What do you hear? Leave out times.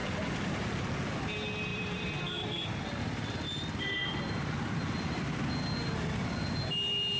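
Street traffic with vehicle horns sounding several times, under a mix of people's voices.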